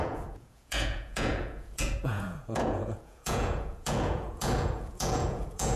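Steel framing hammer with a wooden handle driving nails overhead into a wooden fan block against the ceiling joists: a run of about a dozen sharp blows, roughly two a second, each with a brief ring.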